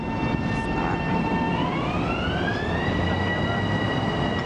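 Long Island Rail Road M7 electric train pulling out, its traction motor whine holding one pitch, then rising over about a second and levelling off as it picks up speed, over the rumble of the wheels on the rails.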